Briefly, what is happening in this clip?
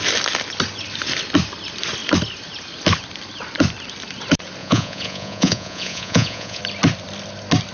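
Palm tubers being chopped with a blade.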